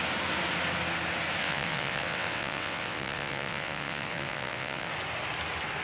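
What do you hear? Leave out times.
Model trains running on the layout: a steady whirring hiss of small electric motors and wheels rolling on the track.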